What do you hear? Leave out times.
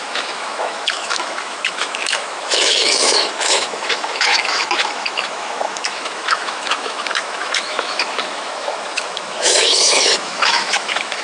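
Close-up eating sounds of gukbap: wet chewing and mouth clicks throughout.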